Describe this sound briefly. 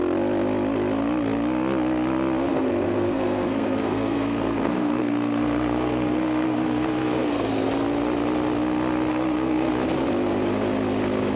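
Race quad (ATV) engine heard from on board at speed, its pitch rising and falling over and over as the throttle and gears change, with steady wind noise on the microphone.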